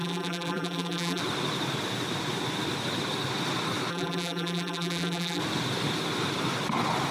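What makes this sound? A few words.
ambient noise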